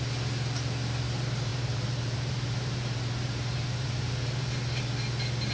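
A steady low electric hum at an even level, cutting off suddenly near the end. Faint small metallic ticks sound over it in the last second or so as a bolt is threaded into a tapped hole in steel plate.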